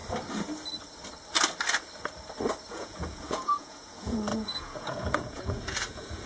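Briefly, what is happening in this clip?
Scattered sharp clicks and rustling from a handheld camera being moved about inside a bus, with a few brief low sounds between them.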